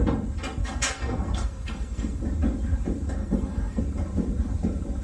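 Vee-twin steam engine of a steam launch running, with a regular rhythmic beat of knocks from its moving parts over a low rumble. One sharper click about a second in is the loudest moment.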